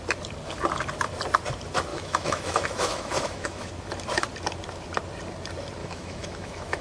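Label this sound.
deer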